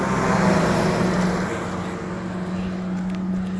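Fire engine running close by: a steady low engine hum under a rushing noise that swells about half a second in, as of the truck moving past.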